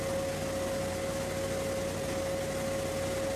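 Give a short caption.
A large machine running with an unbroken drone and a constant high whine, loud enough to mask the TIG welding arc.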